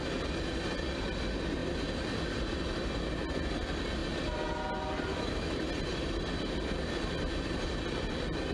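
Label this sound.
freight train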